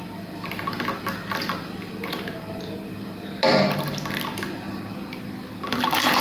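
Dry split chickpea lentils (chana dal) poured from a bowl into a pot of water, pattering and splashing as they hit the water. A sudden knock about three seconds in, and heavier splashing near the end as more dal pours in.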